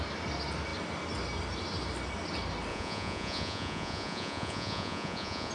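Steady low rumble with an even hiss over it: outdoor background noise, like distant traffic.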